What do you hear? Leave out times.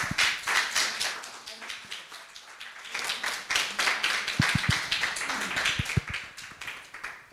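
Audience clapping in applause.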